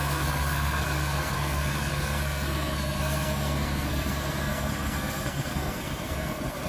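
Heavy vehicle engine running at a steady speed, a low drone that eases slightly near the end.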